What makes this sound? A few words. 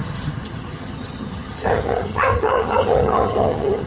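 animal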